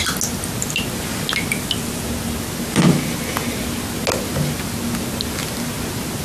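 A wet first-generation iPod touch, just lifted out of sink water, being handled on the edge of the sink: faint scattered wet clicks and taps, a soft knock about two and a half seconds in and a sharp click about a second later.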